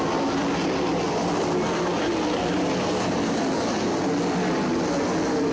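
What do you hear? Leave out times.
Several winged sprintcars' V8 engines running flat out, loud and continuous, their overlapping pitches wavering up and down as the cars circle the dirt oval and pass.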